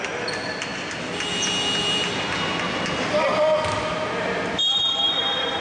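Basketball being bounced on the wooden court, with sneakers squeaking on the floor as play goes on.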